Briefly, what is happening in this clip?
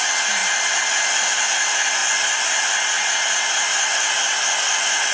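Handheld craft heat tool running at a steady pitch, a constant motor whine over the rush of hot air, as it is waved over a painted journal page to dry it.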